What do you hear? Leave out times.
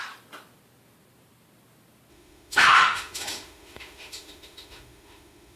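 Small dog barking.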